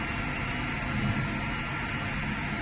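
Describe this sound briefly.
Steady running noise of a high-speed PE pipe extrusion line: an even mechanical hum and hiss with several steady tones running through it.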